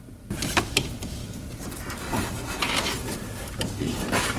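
Rubbing, knocking and scattered clicks of a hand working among the rubber vacuum hoses and metal parts at a car's firewall.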